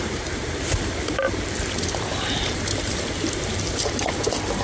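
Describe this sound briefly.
Hands rubbing a wet paste of crushed red chilies into a whole raw chicken.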